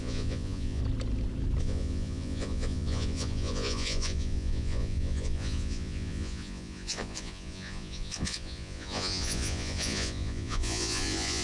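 Water rushing and splashing in a bass boat's livewell over the last few seconds, as a caught bass is kept. Before it come a few sharp clicks and knocks from handling the fish and its clip, over a steady low hum.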